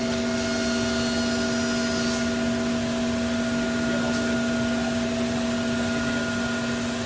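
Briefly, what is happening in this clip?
SCM CNC router running steadily: a whirring machine hum with several steady tones over a noisy hiss.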